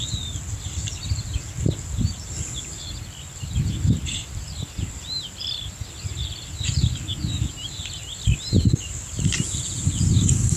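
Outdoor ambience of many small birds chirping and warbling continuously, with irregular low thumps and rumbles of wind or handling on the microphone.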